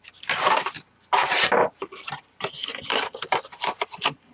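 Backing paper being peeled from craft tape in two short rasping pulls, then a run of light clicks and taps as chipboard pieces and a wooden-handled tool are handled and set down on the table.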